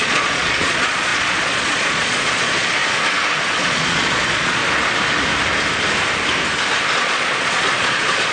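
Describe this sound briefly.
Loaded prowler sled pushed across a concrete floor, its metal runners scraping in a loud, steady rush.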